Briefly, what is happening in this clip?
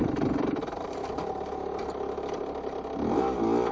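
Two-stroke engine of a Yamaha TZR / MBK X-Power, tuned to 90 cc, revving up and down repeatedly as the bike is ridden.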